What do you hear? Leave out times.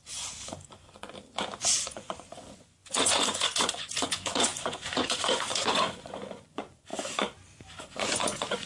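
Plastic ball rattling and rolling around inside a circular cat track toy as a pug puppy noses at it, heard as irregular bursts of clatter and clicks.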